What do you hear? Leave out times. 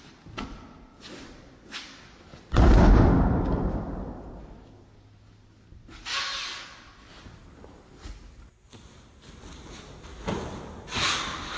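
A body thrown with a two-handed shoulder throw landing on the mat.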